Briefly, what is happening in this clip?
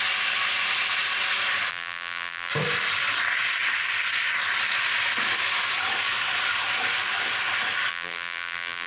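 Thick spice-paste gravy sizzling in a non-stick kadai as it cooks down, stirred with a wooden spatula that scrapes and taps the pan.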